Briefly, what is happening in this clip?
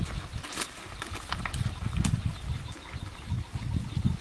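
Rustling and snapping of leafy plants and footsteps on dry ground, made up of many short rustles and clicks.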